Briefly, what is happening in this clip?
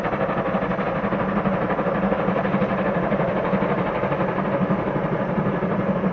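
Distant steam locomotive working a train under steam, its exhaust beats merged into a steady rumble with no separate chuffs.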